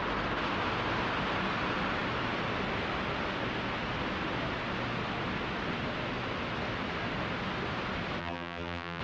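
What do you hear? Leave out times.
Street traffic noise.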